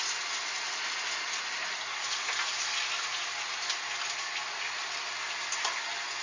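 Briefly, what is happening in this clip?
Scallion pancake frying in hot oil: a steady sizzle with a few sharp crackles, the loudest a little before and a little after the two-thirds mark.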